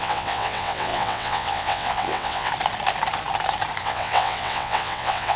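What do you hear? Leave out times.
Household Cavalry horses walking in file, their shod hooves clip-clopping on the road in an irregular overlapping patter of many hoofbeats.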